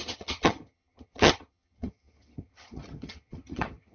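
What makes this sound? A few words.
cordless drill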